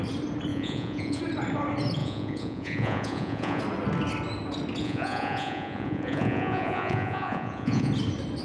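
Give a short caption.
Live basketball game: the ball bouncing and dribbled on a hardwood court, many short knocks, over voices of players and spectators that carry no clear words.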